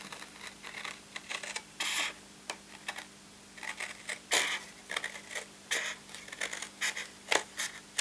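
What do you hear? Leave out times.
Scissors cutting through stiff cardstock in a run of short, uneven snips, with a faint steady hum underneath.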